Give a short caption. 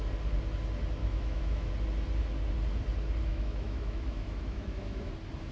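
Scania K230UB Omnilink bus's rear-mounted 9-litre five-cylinder diesel engine running under way, heard from the back of the saloon.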